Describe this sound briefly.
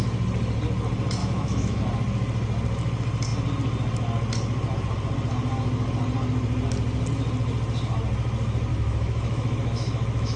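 Steady low hum with faint, scattered ticks over it.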